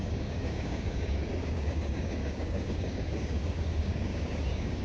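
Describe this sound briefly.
Manifest freight train rolling past close by: a loud, steady rumble and rattle of steel wheels on the rails as covered hoppers and tank cars go by, with occasional clacks.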